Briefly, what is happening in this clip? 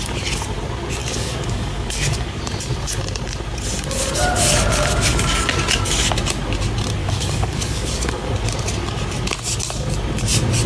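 Sheet of paper being folded and creased by hand: faint, irregular crisp rustles and crackles, many short ones in a row.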